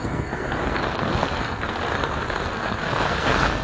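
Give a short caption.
Steady wind rush and buffeting on the microphone of a wing-mounted onboard camera on an electric RC model warplane in flight, with its motor and propeller under the wind noise.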